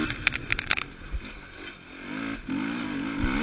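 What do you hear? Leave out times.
Yamaha YFZ450R sport quad's single-cylinder four-stroke engine, heard from on board, revving up and backing off again and again, with sharp knocks and clatter over the bumps.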